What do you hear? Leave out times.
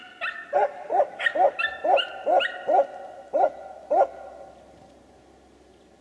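Short, sharp animal calls.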